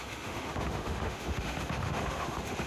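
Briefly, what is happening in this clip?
A moving passenger train hauled by a WDM-3D diesel locomotive: the locomotive's ALCo-type engine is chugging as it works to pull the train, over the rumble and clatter of wheels on the rails.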